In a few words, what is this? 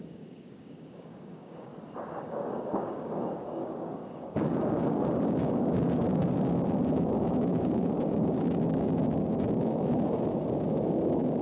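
thunder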